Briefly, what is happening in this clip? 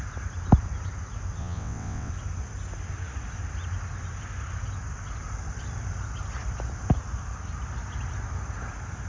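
Rural morning ambience of crickets chirping in a steady high chorus over a low rumble.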